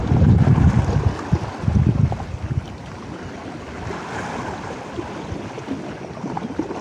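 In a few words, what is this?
waves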